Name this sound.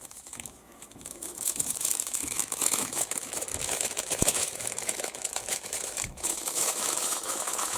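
plastic bag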